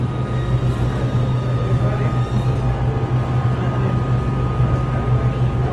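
Steady low machine hum with a thin, constant high whine above it and a general noisy background.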